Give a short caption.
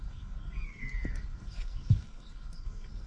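Light water drips and small splashes around a landing net as a hooked pike is drawn in, over a low rumble of wind and handling noise.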